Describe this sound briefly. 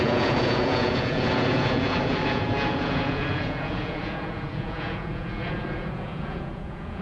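Twin-engine jet airliner passing overhead.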